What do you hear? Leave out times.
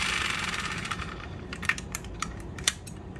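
Small diecast metal-and-plastic model cars handled in the hands: a steady run of light clicks and taps as the opening doors and parts are moved and the models are turned over.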